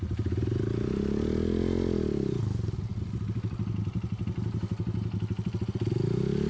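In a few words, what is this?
motorcycle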